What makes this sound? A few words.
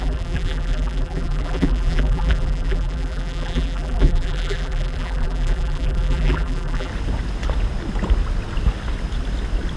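kayak paddle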